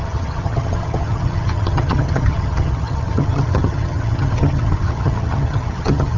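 Computer keyboard typing: irregular clicks of keys, a few louder strokes near the end, over a steady low electrical hum.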